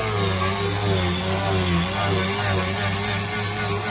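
Handheld air-powered sander grinding thick body putty off a panel. Its whine wavers in pitch as it bites, over a loud hiss.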